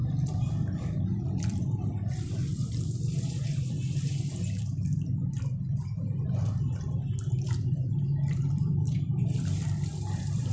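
Water sloshing and splashing in a steel bowl as hands stir and rub cut raw potato sticks, washing them before frying. A steady low hum runs underneath.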